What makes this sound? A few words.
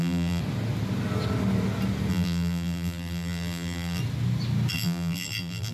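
lighter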